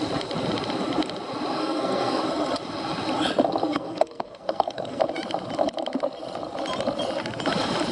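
Cyclocross bike ridden hard off-road: a steady rumble of tyres on rough ground with many small clicks and knocks from the chain and frame rattling, dipping briefly about four seconds in.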